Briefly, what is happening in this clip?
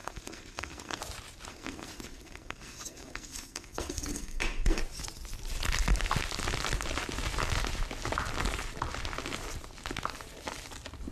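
Dyed Chalklate gym chalk blocks crushed and squeezed by hand.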